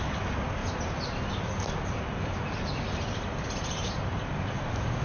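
Outdoor background noise with a low steady hum and faint, scattered bird chirps. There is a single sharp click about two seconds in.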